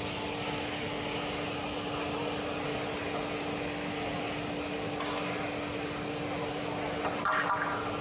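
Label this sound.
circular saw machine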